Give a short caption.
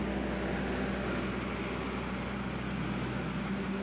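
Passenger train coaches rolling slowly past, a steady hum and rumble.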